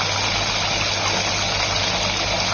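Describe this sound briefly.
Wyss Mirella Universal 2000 washing machine filling: warm water rushing steadily through its detergent dispenser drawer, with a steady low hum underneath.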